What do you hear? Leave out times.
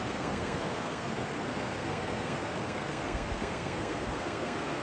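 Shallow river water flowing over a stony bed: a steady rushing and babbling.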